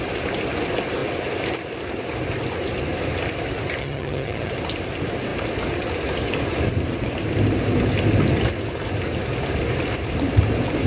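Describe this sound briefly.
Steady heavy rain.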